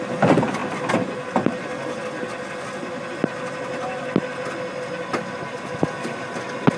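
Electric hoist motor running with a steady whine as it lifts a heavy bull moose carcass by the antlers, with sharp clicks at irregular intervals, about six in all.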